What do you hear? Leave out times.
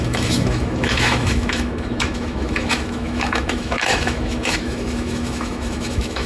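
Scissors snipping open a paper packet of ranch seasoning mix.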